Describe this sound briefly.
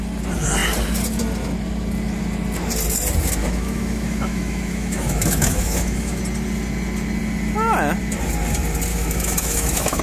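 Flatbed tow truck's engine running with a steady low hum while its winch pulls a car up onto the deck.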